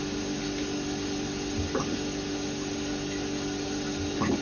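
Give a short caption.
ISO 32 hydraulic oil pouring steadily from a plastic jug into a large funnel, filling a lathe headstock: a continuous trickle with scattered small sharp knocks, over a steady low hum.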